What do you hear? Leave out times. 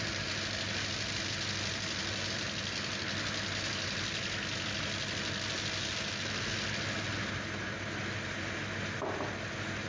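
Car engine idling steadily under an open hood while its idle is adjusted at the carburettor with a screwdriver, behind a steady hiss.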